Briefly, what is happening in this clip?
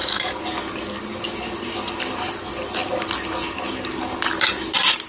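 Spoon and fork clinking and scraping against a plate while eating.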